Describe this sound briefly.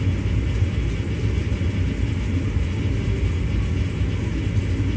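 Steady low rumble and hiss of background noise.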